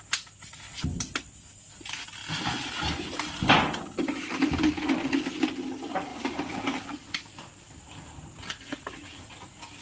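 Scattered knocks, clicks and rustles of debris and wooden boards being handled. There is a louder knock about three and a half seconds in, then a low steady hum for a few seconds.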